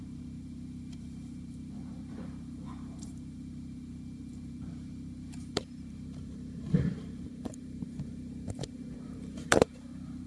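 Steady low hum with a scatter of sharp knocks and rustles in the second half, the loudest about nine and a half seconds in. The knocks fit the filming phone being jostled while the feeding goes on.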